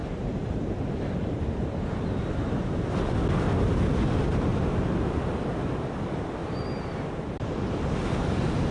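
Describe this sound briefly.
Ocean surf: a steady wash of waves with four slow swells as waves break and roll in.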